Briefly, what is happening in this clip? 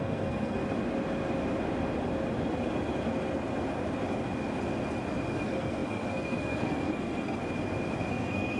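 Class 20 diesel locomotive hauling a train slowly through a station.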